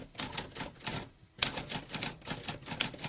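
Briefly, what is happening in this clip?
Typewriter keys clacking in a quick run of keystrokes.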